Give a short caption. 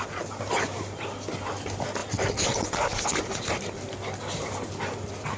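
Pet dogs playing together.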